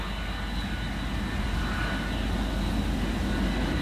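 Jet aircraft engine running steadily: a deep rumble with a thin, steady high whine above it.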